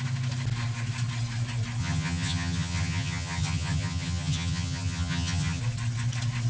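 A steady low mechanical hum, with faint scattered clicks and taps.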